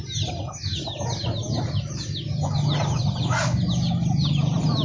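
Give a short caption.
Chickens feeding as a flock: hens clucking low while chicks peep in a fast, continuous stream of short high calls.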